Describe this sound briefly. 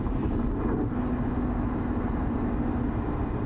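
2020 Lotus Evora GT's supercharged V6 engine running at a steady drone under road noise while driving.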